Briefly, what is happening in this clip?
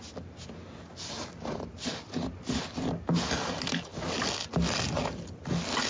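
Pink slime being kneaded and pressed by hand, giving a quick run of sharp crackling pops and squelches.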